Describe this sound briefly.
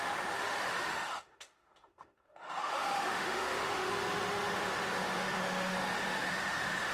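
Makita DJR187 18 V brushless cordless reciprocating saw cutting a 5×10 cm hardwood roof beam, which the owner takes for garapeira.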